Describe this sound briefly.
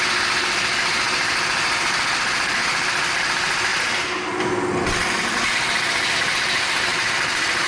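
Steady machine noise with a strong hiss from shop machinery.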